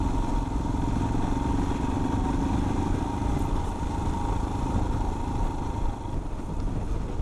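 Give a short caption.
Motorcycle engine running steadily while riding, its note rising and falling a little with the throttle, over a constant low rumble.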